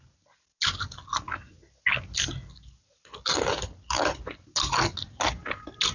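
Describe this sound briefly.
Close-miked chewing and biting of crunchy food.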